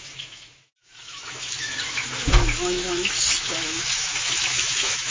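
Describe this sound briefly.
Chopped garlic frying in hot oil in a pan, a steady sizzle.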